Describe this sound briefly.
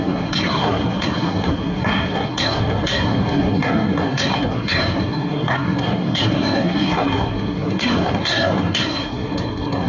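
Metal spatula stirring chana dal and potato curry in a metal kadai: frequent clinks and scrapes against the pan, some ringing briefly. A steady low hum runs underneath.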